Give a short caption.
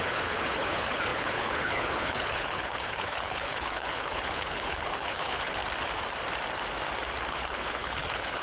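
Steady rushing water noise, continuous and even.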